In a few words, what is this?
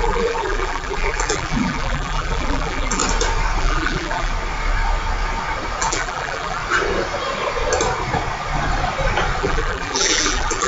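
computer mouse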